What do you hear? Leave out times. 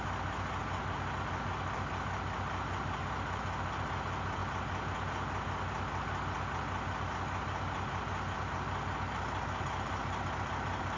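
Milwaukee impact wrench with a 29 mm socket hammering steadily and without letup on a nut of a truck's lower shock mount bracket: the rapid, even rattle of an impact gun working at a tight nut that has not yet broken free.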